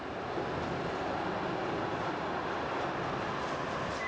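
An ex-Vienna SGP E1 tram with its C3 trailer passing, its wheels rolling on the rails in a steady rumble that grows louder about a second in. A brief high squeal comes near the end.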